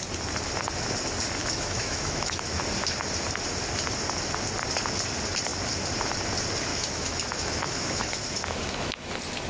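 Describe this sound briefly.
Rain falling steadily on leaves, many separate drops tapping and crackling over a constant hiss.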